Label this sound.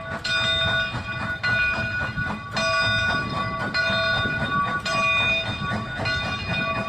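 steam locomotive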